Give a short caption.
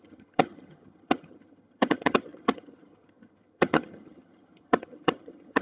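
Fireworks display.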